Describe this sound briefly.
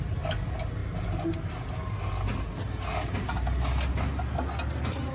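Metal clinks and scraping as a clutch pressure plate is shifted on the flywheel and lined up with a splined alignment shaft.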